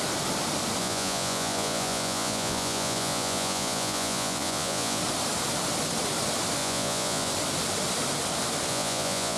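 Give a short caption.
Steady, even rush of flowing water, with no breaks.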